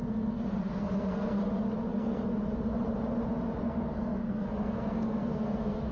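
Steady hum of vehicle tyres crossing an open steel-grid bridge deck: a continuous low drone with a few fainter held tones above it.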